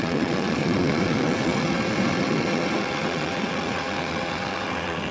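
A vehicle rolling slowly: steady engine noise with tyre rumble, the engine's low hum standing out more near the end.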